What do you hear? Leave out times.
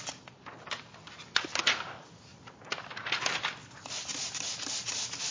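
Sheet of wet paint protection film being handled and peeled from its backing liner, crackling and rubbing in several uneven stretches.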